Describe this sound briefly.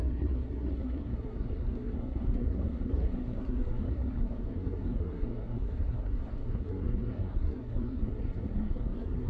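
Steady road noise inside a moving car's cabin: a continuous low rumble of tyres and engine while cruising on a motorway.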